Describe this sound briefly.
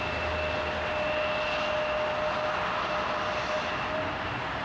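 Jet airliner engines passing low overhead.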